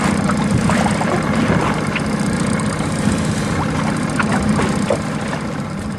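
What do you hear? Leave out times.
Wind and water sound on a small open boat, with scattered knocks from gear being handled.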